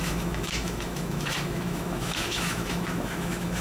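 Black Pentel oil pastel scraping across paper in a few short, faint strokes, over a low steady hum.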